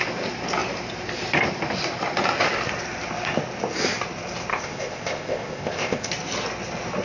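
German Shepherd puppies eating from food bowls on concrete: scattered small clicks and taps of the bowls and paws with chewing, and one sharper clack about a second in.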